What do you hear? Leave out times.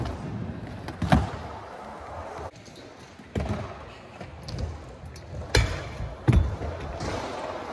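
Freestyle scooter rolling over skatepark ramps and concrete, with several sharp impacts from the scooter's landings.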